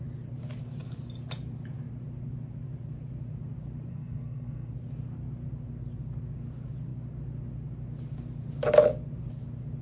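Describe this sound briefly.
Steady low electrical or room hum.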